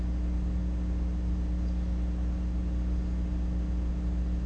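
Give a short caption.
Steady electrical mains hum with a constant hiss: room tone with no other sound.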